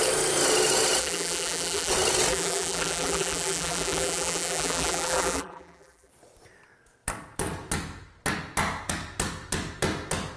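A power drill bores into a wooden door for about six seconds, then stops abruptly. After a short pause, a hammer starts a quick, even series of sharp taps, about three a second.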